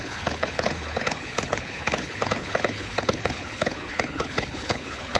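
Fireworks going off in quick succession: an irregular rapid string of sharp bangs and crackles, several a second, from rising crackling-tail shells.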